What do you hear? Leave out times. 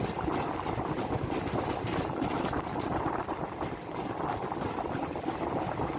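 DEMU train running on the track, heard from an open window of the moving coach: steady wheel-and-rail rumble with clattering over the rail joints.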